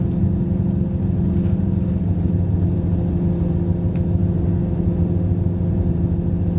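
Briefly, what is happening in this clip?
Class 612 RegioSwinger diesel multiple unit heard from inside the passenger compartment while under way: a steady low drone of the diesel engines and running gear.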